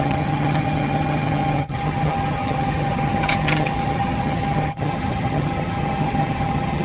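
Steady hum and whine in a Boeing 737-800 cockpit while engine 2 is being started with its start valve open. A few quick clicks come about three and a half seconds in as the start lever is moved. The sound breaks off briefly twice.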